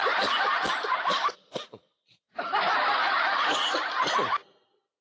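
A man laughing hard in two long, breathy fits, with a short pause and a few quick breaths between them about halfway through.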